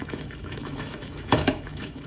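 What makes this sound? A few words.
kitchen tongs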